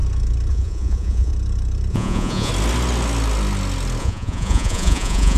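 Car engine idling, then rising in speed about two seconds in and easing back near the end while the clutch pedal is worked. It demonstrates a worn clutch disc that engages very high, only when the pedal is almost fully released.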